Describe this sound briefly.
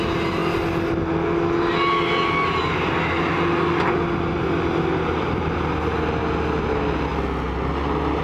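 Kobelco SK120 crawler excavator's diesel engine running steadily under hydraulic load while digging and swinging loads of earth.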